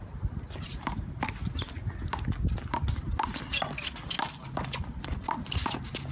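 A one-wall handball rally: the rubber ball smacked by hand and slapping off the wall and the court, a quick irregular series of sharp smacks, with sneakers shuffling and stepping on the court.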